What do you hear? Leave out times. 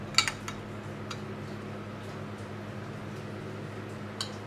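Metal spoon clinking against a ceramic soup bowl and plate.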